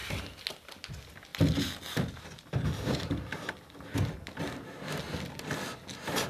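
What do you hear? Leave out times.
Wooden window frame knocking and bumping against the log wall as it is lifted and pushed into its opening, a series of irregular wooden thuds and knocks.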